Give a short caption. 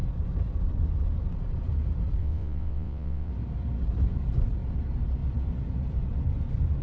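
Steady low rumble of a small car driving slowly on packed snow on snow tyres, heard from inside the cabin.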